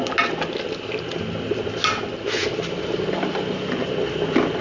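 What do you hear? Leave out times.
Diced potatoes tipped from a plastic tub into a pot of simmering stew, with a few sharp knocks of the tub and ladle against the aluminium pot, over a steady bubbling of the stew.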